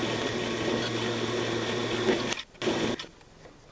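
Drill press electric motor running with a steady hum. About two and a half seconds in, the hum breaks off, then comes back quieter and without its low tone.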